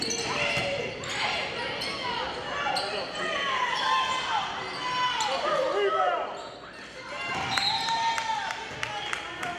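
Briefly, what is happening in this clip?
Basketball game in a large echoing gym: a ball bouncing on the hardwood court while players and spectators call out.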